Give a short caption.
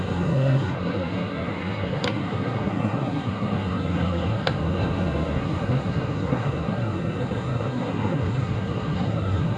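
Steady low mechanical rumble, with a few light clicks scattered through it.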